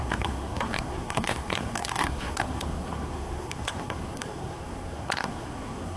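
Scattered light clicks and taps of handling noise, irregularly spaced and stopping about a second before the end, over a faint steady low hum.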